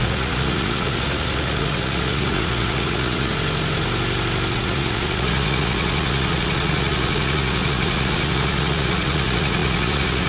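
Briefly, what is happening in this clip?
Honda Integra DC2's B20B inline-four engine idling just after being started, a steady low drone picked up by microphones in the engine bay and at the muffler.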